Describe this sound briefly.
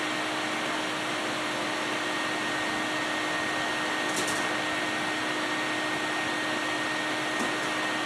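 Vintage Electrolux Ultralux XL vacuum cleaner running steadily, a constant motor hum with a high whine, as its dusting brush on the hose works over a wooden cabinet.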